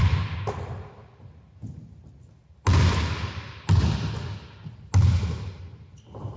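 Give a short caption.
Basketball bouncing on a hardwood gym floor, dribbled in irregular runs, each bounce echoing in the hall. Sneakers squeak sharply on the floor several times during cuts.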